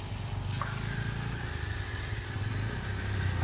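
12 V electric diaphragm water pump running with a steady low hum and fast pulsing while the spray-gun trigger is held open, its jet of water hissing against a muddy car tyre and alloy wheel.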